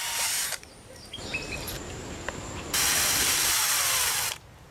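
Cordless drill boring into a coconut palm stem with a long wood drill bit. It runs briefly at the start, then again and louder from about three seconds in, stopping suddenly.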